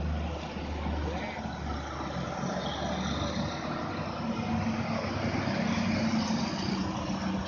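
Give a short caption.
Diesel engines of heavy trucks running under load as they pass one after another through a tight bend.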